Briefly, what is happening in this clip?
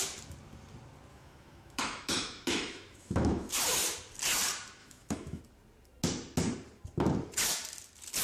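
Blue plastic protective film being peeled off the front face of a roof kerb-edge trim, in a string of short, irregular rips.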